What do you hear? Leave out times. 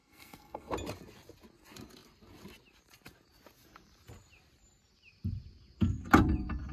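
Knocks and clunks as a new rear brake disc is lifted out of its box and handled, with three sharp knocks loudest.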